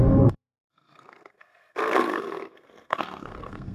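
Nissan GT-R's twin-turbo V6 heard from inside the cabin at high revs, cut off abruptly about half a second in. After a second of near silence comes a loud, roar-like burst lasting under a second, followed by quieter noise.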